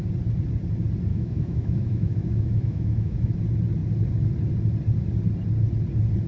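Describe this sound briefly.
Cabin noise of a Boeing 777-200 heard from a window seat over the wing during landing: a steady low rumble of engines and airflow.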